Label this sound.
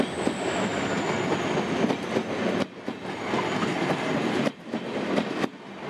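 train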